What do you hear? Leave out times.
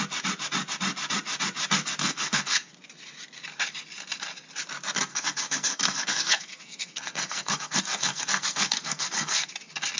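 Hand sanding on the sheet-steel insert of an old tin tool box: quick back-and-forth scrubbing strokes of abrasive on metal, removing old paint and rust, with a few brief pauses.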